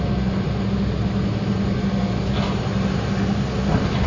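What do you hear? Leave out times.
Skip-loader lorry's diesel engine running steadily while its hydraulic lifting arms lower a loaded skip onto the bed.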